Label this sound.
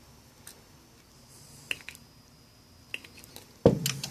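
selector switch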